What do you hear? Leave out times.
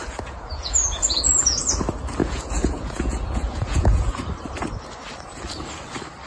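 Small birds singing in short, high chirping phrases, several times over.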